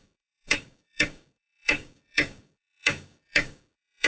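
A clock ticking: short, sharp ticks about two a second in a steady tick-tock rhythm, the gaps alternating slightly short and long.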